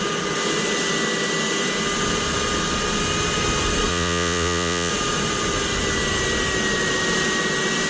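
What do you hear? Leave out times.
Steady rush of air around a sailplane's cockpit canopy in flight, with low buffeting that comes and goes. A continuous tone slowly wavers up and down in pitch under the rush.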